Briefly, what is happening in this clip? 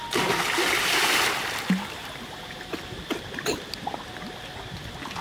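Monkeys splashing about in a shallow pool of water.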